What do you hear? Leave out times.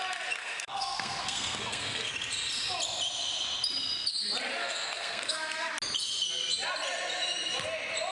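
Live game sound in a gymnasium: a basketball bouncing on the hardwood floor amid players' indistinct shouts and calls, echoing in the large hall.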